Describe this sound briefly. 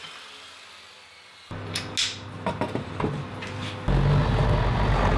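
Makita circular saw cutting through the edge of a glued-up ash tabletop blank.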